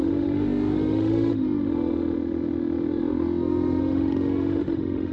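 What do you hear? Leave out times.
Honda Bros 150 single-cylinder four-stroke motorcycle engine running under way on a rough dirt road, heard from on the bike.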